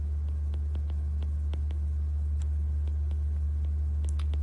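A steady low hum, with faint irregular ticks of a stylus tapping and writing on a tablet's glass screen.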